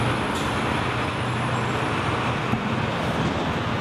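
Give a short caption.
City transit bus engine running amid street traffic, a steady dense rumble.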